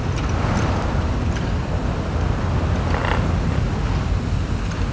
Aglonas basilica, Latvia, wind
strong winds in Aglonas basilica place. mics hidden under the shrubs
Latgale, Latvija, 30 July 2020, ~16:00